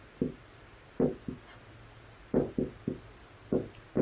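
A dry-erase marker writing on a whiteboard: a string of short, separate strokes and taps as a word is written out.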